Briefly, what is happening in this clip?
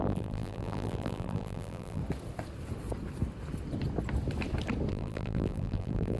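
Running footsteps, a quick series of footfalls, picked up by handheld phone microphones along with a low rumble of wind and handling on the mics.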